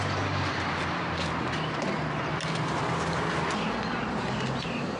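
Steady low engine-like hum over outdoor background noise, with a few light clicks and taps, the sharpest about one and a half seconds in and again a little later.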